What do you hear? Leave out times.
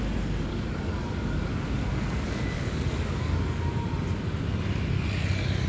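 Steady road traffic noise, with car and motorbike engines running past in a continuous low rumble.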